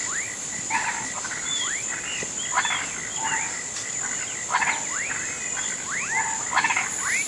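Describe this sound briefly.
Chorus of frogs and toads croaking in a flooded marsh.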